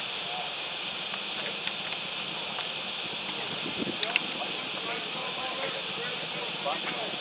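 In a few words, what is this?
ambience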